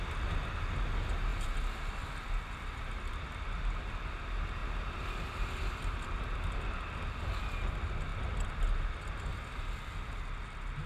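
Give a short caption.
Motorcycle riding in city traffic: steady wind rush and road noise over the bike's engine, with the strongest part a low rumble.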